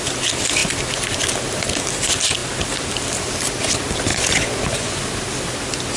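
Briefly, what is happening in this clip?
Soft, fluffy Sbabam Melmito Softy slime being stretched and kneaded by hand, giving faint sticky clicks and crackles in irregular clusters.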